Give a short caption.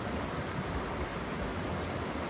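Mountain river water rushing over rocks: a steady, even rush with no breaks.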